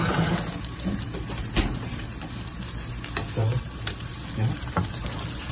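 Eggplant omelette patties sizzling in hot oil in a frying pan, with a few sharp taps and scrapes of a silicone spatula as they are pressed and turned.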